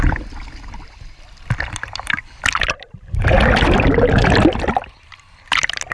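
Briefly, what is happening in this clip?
Scuba diver breathing through a regulator underwater.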